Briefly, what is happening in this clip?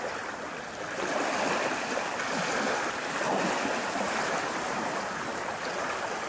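Ocean waves breaking and washing up a shore.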